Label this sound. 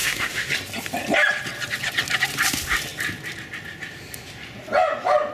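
dog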